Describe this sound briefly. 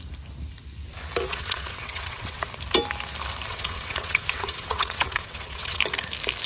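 Whole spices, bay leaves and dried red chillies, frying in hot oil in a steel karahi over a wood fire.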